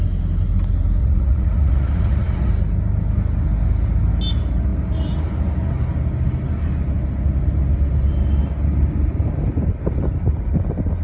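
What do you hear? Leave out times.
Taxi driving along a road, heard from inside the cabin.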